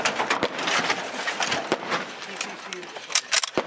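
Voices over a jumble of knocks and clatter from a shooter moving about in a pickup truck's cab with a lever-action rifle, with several sharp cracks close together near the end.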